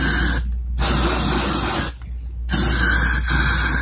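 Aerosol can of Got2b hairspray sprayed in three bursts of about a second each, onto freshly curled hair.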